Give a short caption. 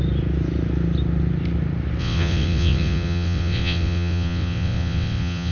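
A steady low mechanical hum.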